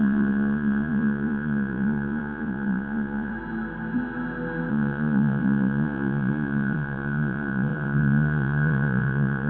Floating Point Float Centre, Pangbourne - Float Tank Hydrophone
Hydrophone recording of the first eleven minutes of an hour-long floating session. Recorded on a SoundDevices SD788T with a matched pair of JRF Hydrophones placed either side of the float tank.
Reading, UK